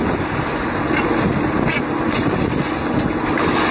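Wind blowing on the microphone over sea water churning and splashing beside a boat, with a few short splashes from a hooked fish thrashing at the surface.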